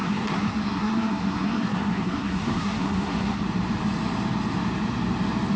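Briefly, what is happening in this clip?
JCB 3DX backhoe loader's diesel engine running steadily while the backhoe arm digs and swings, with a steady high tone over the engine.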